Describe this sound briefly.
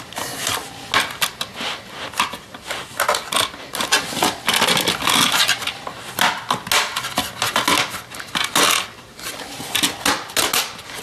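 Plastic bottom access cover of an HP Envy laptop being fitted back on and pressed into place: irregular clicks, taps and scrapes of plastic on plastic as the cover's clips snap in.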